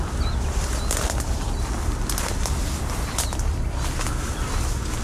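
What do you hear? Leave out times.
Footsteps pushing through thick weeds and brush, leaves and stems rustling against the body and phone, with a few sharp snaps of twigs scattered through.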